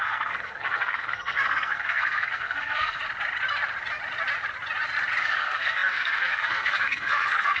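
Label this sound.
turkey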